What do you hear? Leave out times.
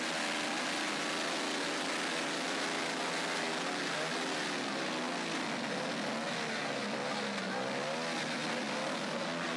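Motorcycle and scooter engines running and revving, their pitch rising and falling again and again.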